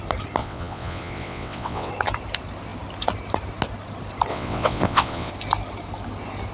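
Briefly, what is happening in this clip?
Irregular sharp taps and clicks close to the microphone, a dozen or so scattered unevenly, over a low steady hum.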